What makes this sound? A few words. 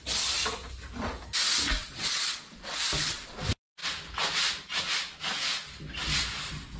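broom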